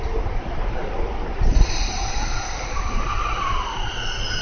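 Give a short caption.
A JR East E233-8000 series electric train pulling out of the station and picking up speed. Its inverter and traction motors give off a high steady whine and tones that climb in pitch as it accelerates, over the rumble of its wheels.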